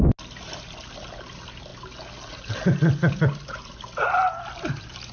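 A brief loud noise cuts off abruptly, then a kitchen sink faucet runs steadily, spraying water over a puppy being bathed. Short voice-like sounds come in about three seconds in, with a longer held one a little over four seconds in.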